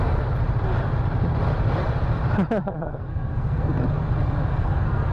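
Inline-four sport bike engine being revved at a standstill, the throttle twisted so the exhaust runs loud for several seconds. There is a short dip about two seconds in before it picks up again.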